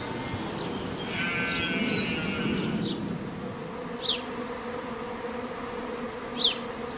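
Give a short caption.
Honey bees humming steadily as they fly and crowd around a hive entrance.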